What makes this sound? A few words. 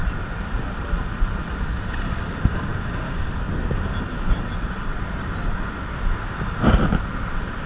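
car horn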